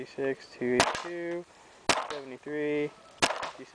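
Vanguard Creed electropneumatic paintball marker firing single shots: three sharp pops, roughly a second apart.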